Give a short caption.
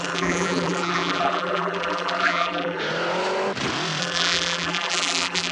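Yamaha XJ650 Turbo motorcycle and car engines revving up and down in a chase.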